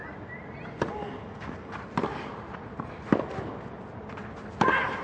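Tennis rally on a clay court: about four sharp racquet strikes on the ball, a second or so apart, the last two the loudest. A short vocal sound comes with some of the hits.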